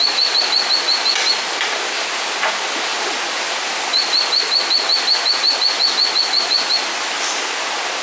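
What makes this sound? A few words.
animal call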